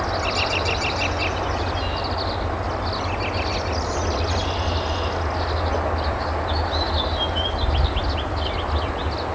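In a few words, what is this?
birds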